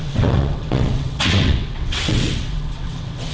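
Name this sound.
broom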